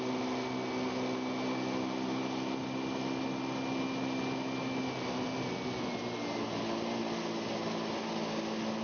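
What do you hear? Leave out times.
Small quad bike (ATV) engine running at speed along a paved road, its pitch stepping down and up several times with throttle and gear changes. A steady rushing noise lies under it.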